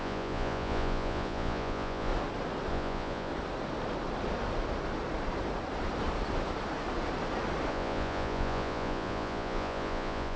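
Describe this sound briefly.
Ocean surf breaking offshore and washing up the sand around the pier pilings: a steady, unbroken rush of waves.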